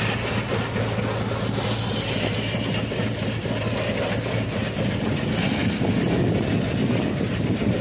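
Peanut cleaning machine running steadily: a low, even motor hum with the rattle of peanuts shaking through its sieves.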